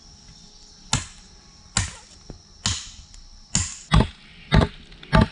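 Machete chopping into a bamboo pole: seven sharp strikes, the later ones coming faster and louder.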